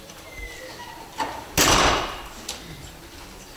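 A wooden door shut with one loud bang about one and a half seconds in, ringing briefly in the room, with a softer knock just before it.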